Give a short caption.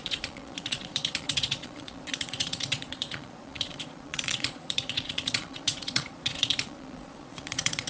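Typing on a KPRepublic 60% mechanical keyboard with lubed Outemu Sky 68g switches and clipped, band-aid-modded stabilizers: quick runs of key clicks and clacks in bursts with brief pauses.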